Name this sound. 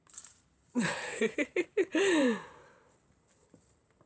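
laughter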